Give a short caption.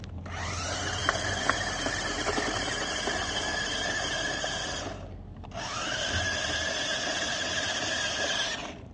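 Tyco Jack Nife radio-controlled toy truck's electric motor and gears whining as it drives.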